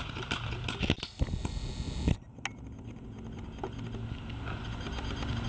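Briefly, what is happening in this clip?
Paintball markers firing.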